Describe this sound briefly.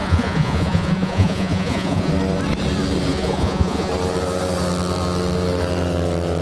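Several 500cc single-cylinder speedway motorcycles racing together, their engines running loud and hard with the pitch rising and falling continuously.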